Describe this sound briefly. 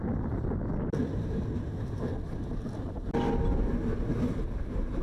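Passenger train running along the line, heard from an open carriage doorway.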